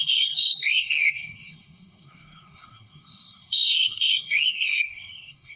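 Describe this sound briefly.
Oriental magpie-robin singing.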